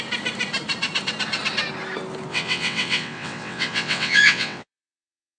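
Parrot calls: three spells of quick, evenly repeated chirps over a steady hiss, cutting off suddenly about four and a half seconds in.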